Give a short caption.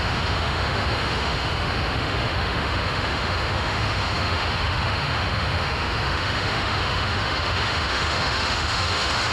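RS-25 liquid-hydrogen/liquid-oxygen rocket engine firing steadily during a long-duration hot-fire test: a constant, unbroken rushing noise over a deep rumble.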